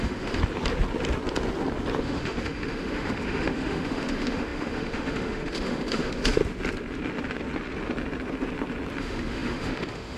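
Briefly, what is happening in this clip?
A motor vehicle's engine drone growing steadily louder as it comes close.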